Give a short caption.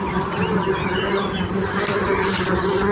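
Bees buzzing around flowering plants: several bees overlapping in a steady, faint hum.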